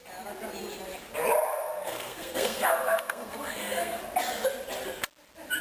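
A border collie barking as it runs an agility course, mixed with a person's voice.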